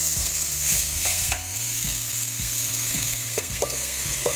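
Chicken pieces being scraped from a skillet into a pot of hot oil and toasting whole spices, sizzling steadily, with a few sharp scrapes and knocks against the pan's metal. A low steady hum runs underneath.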